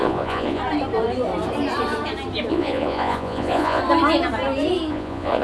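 Indistinct chatter of several people talking at once, no single clear voice.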